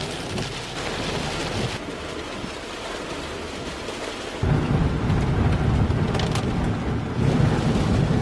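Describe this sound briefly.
Hurricane wind and driving rain hitting the microphone as a loud, rushing noise, broken by a few abrupt cuts.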